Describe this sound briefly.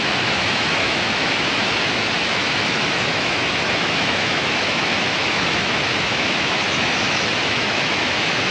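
Fast mountain river rushing over boulders in white water: a steady, unbroken rush of water.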